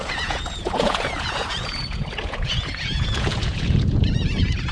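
A flock of birds working over bait, many short high cries overlapping, with a quick run of calls about four seconds in, over a low rumble.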